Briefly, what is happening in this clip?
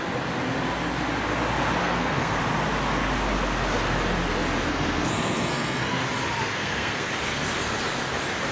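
A steam locomotive working up the line in the distance, heard as a steady rush that slowly grows louder as it approaches.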